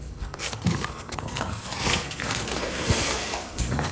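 Paper fast-food packaging rustling and crinkling as it is handled, with irregular light clicks and knocks from the phone being moved. The rustle is loudest from about two to three and a half seconds in.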